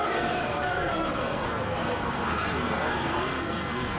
Kansas State Fairgrounds, E 20th Ave, Hutchinson, KS, USA - Southeast Corner, Poultry Building
A Chinese Light Goose (Champion) and a medium Old Buff Gander (Champion) talk. Other poultry are heard in the background. Stereo mics (Audiotalaia-Primo ECM 172), recorded via Olympus LS-10.